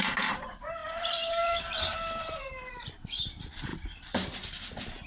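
Metal baking tray scraping and clattering as it is slid out over the floor of a wood-fired brick oven, followed by a long pitched tone lasting about two seconds, then a couple of knocks as the tray is handled.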